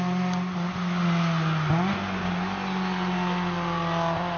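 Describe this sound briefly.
BMW M3 E30 rally car's four-cylinder engine at full throttle. The note rises as it accelerates and drops sharply at each gear change or lift, several times over.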